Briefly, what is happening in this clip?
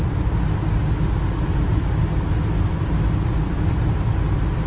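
Induced-draft low-NOx natural gas furnace running about a minute after light-off, burners lit with NOx rods in place and the inducer fan on: a steady low rumble.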